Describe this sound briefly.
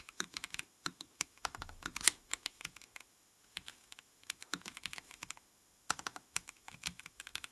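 Fast typing on an Asus ROG Azoth mechanical keyboard fitted with factory-lubed ROG NX Red linear switches: dense runs of keystrokes broken by a few short pauses.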